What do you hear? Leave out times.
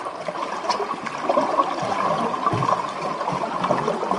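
Muffled rushing and gurgling of pool water heard through an underwater camera.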